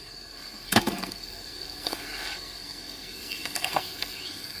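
A muddy plastic toy water gun set down on a wooden table with a sharp knock about a second in, followed by a few lighter knocks and clicks of toys being placed, over a steady high buzz of insects.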